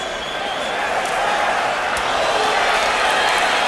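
Low, steady hum of a boxing-arena crowd from the fight broadcast, a blur of many voices with no single voice standing out, slowly growing a little louder.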